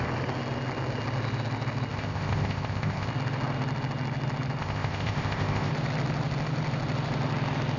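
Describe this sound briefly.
Tarot 680 Pro hexacopter's electric motors and propellers running in flight, a steady pitched hum.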